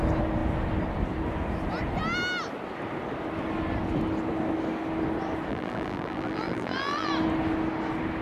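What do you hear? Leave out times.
Outdoor youth football match ambience: a low wind rumble on the microphone with a steady low hum that comes and goes.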